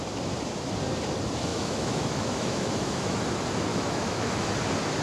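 Ocean surf breaking and washing up a sand beach: a steady rush of water that grows a little louder about a second in.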